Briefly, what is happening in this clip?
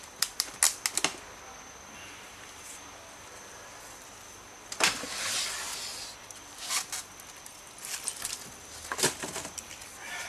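Scattered clicks, knocks and taps as the mold panels and clamps are worked loose from freshly cast aircrete blocks.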